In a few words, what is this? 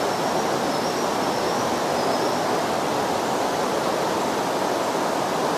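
rapids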